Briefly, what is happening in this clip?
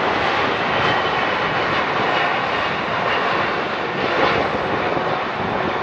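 Boeing 777's twin jet engines on final approach at low power: a steady roar with a high fan whine, and a lower tone that slowly falls in pitch as the airliner passes.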